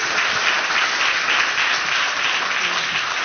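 Audience applauding: a steady round of clapping from a seated crowd.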